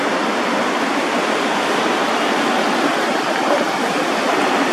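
Steady rushing noise of a street outdoors, with no distinct events standing out.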